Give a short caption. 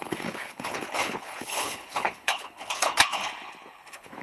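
Steel scaffold frame being shifted and its locking pins dropped into the holes.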